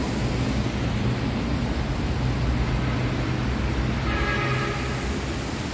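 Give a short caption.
Steady rumble and hiss of city street traffic mixed with the rush of a large fountain's spray.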